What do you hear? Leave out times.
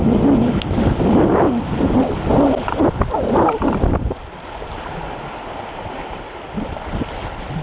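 Kayak paddled through a shallow river riffle: rushing water splashing against the hull and paddle blades, with wind buffeting the microphone.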